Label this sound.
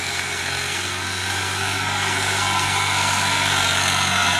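tractor engine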